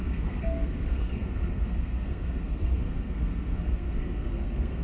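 Double-stack freight train rolling through a level crossing: a steady low rumble of steel wheels on the rails.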